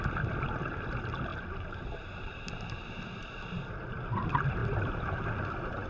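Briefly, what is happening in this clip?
Scuba diving heard through a GoPro's waterproof housing.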